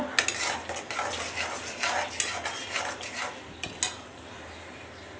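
A metal spoon stirring thick paneer gravy in a kadhai, scraping the stuck gravy off the pan's sides in a run of short strokes. The stirring stops about three and a half seconds in.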